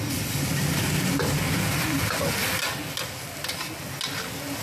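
Metal spatula scraping and knocking against a large wok as egg noodles and vegetables are stir-fried, over a steady sizzle of frying. There are several sharp clacks, and the sound is a little quieter in the second half.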